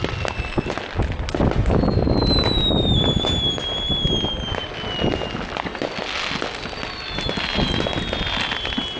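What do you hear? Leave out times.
Many distant fireworks going off at once: scattered bangs and crackling firecrackers.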